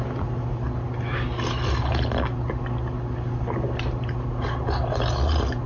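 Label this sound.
drinking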